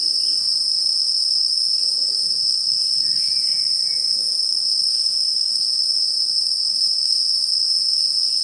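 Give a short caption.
Steady, high-pitched drone of a forest insect chorus, running without a break. A few faint short chirps sound over it.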